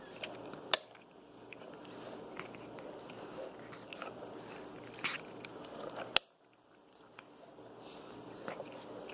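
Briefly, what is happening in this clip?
Capuchin monkey biting and chewing on a fringed toy close to the microphone, a steady wet chewing and crunching, broken by about five sharp clicks.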